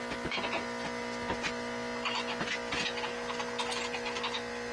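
Light, irregular clicks and taps of metal parts being handled on an electric motor, over a steady electrical hum.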